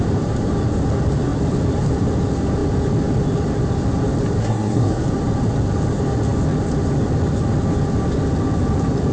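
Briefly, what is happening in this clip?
Airliner cabin noise in flight: a loud, steady roar of the engines and rushing air, with a faint steady hum running through it.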